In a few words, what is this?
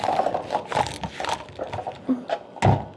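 toy figures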